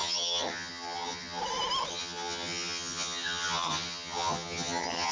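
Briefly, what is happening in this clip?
Gray langurs calling.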